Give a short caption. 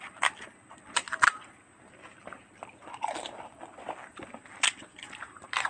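Crisp fuchka (pani puri) shells cracking and crunching as they are broken open with fingers and bitten, with chewing in between.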